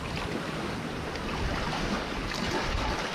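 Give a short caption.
Sea waves breaking and washing around rocks on the shore.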